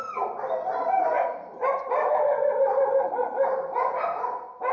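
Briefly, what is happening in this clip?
Dogs in shelter kennels barking.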